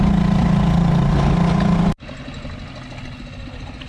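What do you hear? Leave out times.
Small Honda four-stroke outboard on an inflatable dinghy running at a steady speed, pushing the dinghy along.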